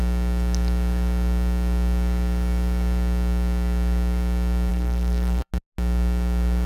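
Steady electrical mains hum, one low drone with a stack of even overtones, cutting out completely for a moment about five and a half seconds in.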